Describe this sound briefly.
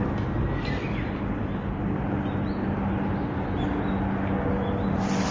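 Outdoor ambience.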